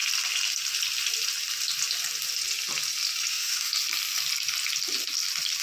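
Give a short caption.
Chopped shallots frying in hot sesame oil in a metal kadai, a steady dense sizzle. In the later part a spatula stirs them, with light scrapes and knocks against the pan.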